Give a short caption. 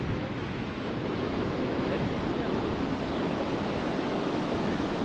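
Ocean surf breaking and washing onto a beach, a steady rush of noise.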